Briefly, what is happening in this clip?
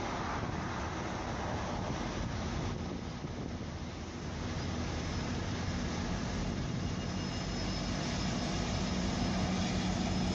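GO Transit commuter train of bilevel coaches rolling past below, cab car leading: a steady, loud rumble of the moving train.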